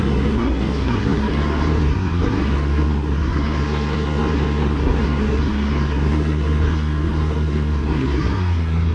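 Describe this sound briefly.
ATV engine running under way, a steady low rumble with its pitch rising and falling as the throttle changes.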